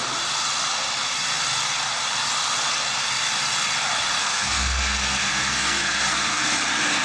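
Electric slot cars running around a track: the steady, high whine of their small motors. A brief low rumble about four and a half seconds in.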